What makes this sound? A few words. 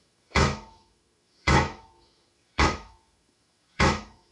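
thumps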